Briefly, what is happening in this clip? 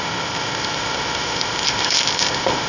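Chunky beaded bracelet being handled.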